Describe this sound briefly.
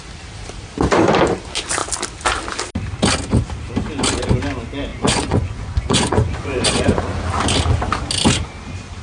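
A series of sharp clicks and knocks.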